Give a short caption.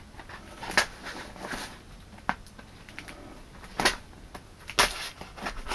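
A blade cutting through the tape and flaps of a sturdy cardboard shipping box, with irregular scrapes, clicks and rustles of the cardboard.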